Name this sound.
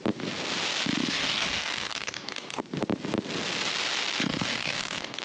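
firework cake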